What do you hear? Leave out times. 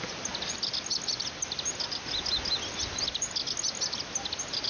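A songbird twittering.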